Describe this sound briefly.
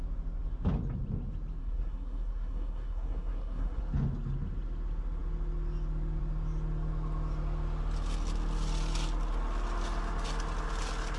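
Motor vehicle running.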